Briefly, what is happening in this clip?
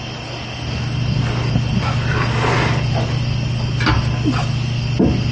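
Scattered knocks and clunks of a new muffler being handled and worked onto its rubber hanger mounts under a car.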